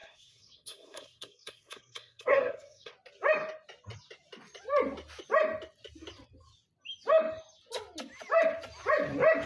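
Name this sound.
puppy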